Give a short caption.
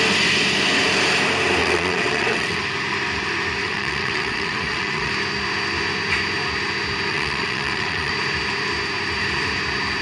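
Home-made band saw driven by a 4 kW spindle, running steadily with a rusty blade at a block of polystyrene.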